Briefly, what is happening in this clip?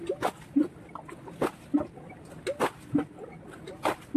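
Water being bailed out of a shallow stream pool with a metal pan to drain it for catching fish.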